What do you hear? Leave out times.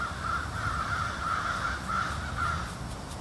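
Birds calling in the background.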